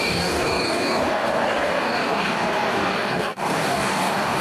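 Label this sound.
jet engine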